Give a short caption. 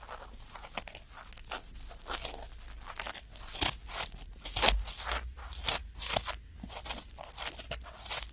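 Cotton swabs rubbing and scraping inside both silicone ears of a binaural microphone at once, a dense, irregular run of short strokes.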